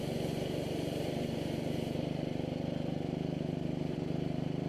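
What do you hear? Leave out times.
A 48-inch Sweepster walk-behind power sweeper's 5.5 hp Honda single-cylinder engine running steadily, growing louder throughout as the machine moves closer.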